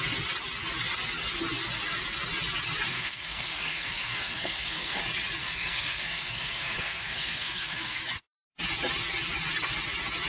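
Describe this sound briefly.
Flour-dusted Atlantic herring frying in oil in a pan: a steady sizzle, with a few light clicks of a fork against the pan as the fish is turned.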